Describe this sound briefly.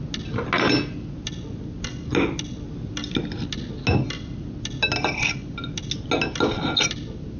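Metal fork and knife clinking and scraping against a ceramic dinner plate a few times, with a clock ticking steadily in the background.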